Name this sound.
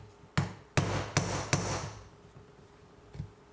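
screwdriver tapping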